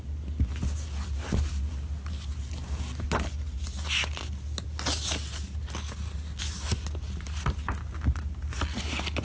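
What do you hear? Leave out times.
Paper journal pages being turned and handled: scattered rustles and soft taps, with a few sharper knocks, over a steady low hum.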